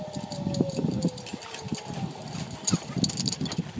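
Zipline trolley running along the steel cable: a thin whine that slowly falls in pitch and fades about one and a half seconds in, with metallic clinking and rattling of clips and gear throughout.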